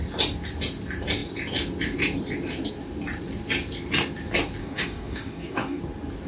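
A cat chewing raw fish giblets: a fast, irregular run of faint wet smacks and clicks from its mouth, which stop near the end as it lifts its head.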